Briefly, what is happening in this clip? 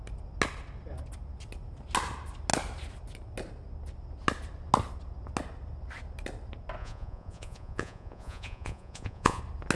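Pickleball paddles striking a hard plastic ball in play: a string of sharp pops at irregular intervals, some loud and close, others fainter.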